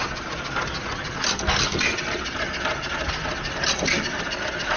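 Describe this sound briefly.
Old single-cylinder stationary gas engine running hit-and-miss.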